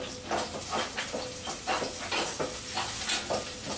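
Wooden spoon stirring and scraping an aluminium pot of frying tomatoes on a gas burner: irregular scrapes and knocks about three times a second over a steady sizzle, with a faint steady hum underneath.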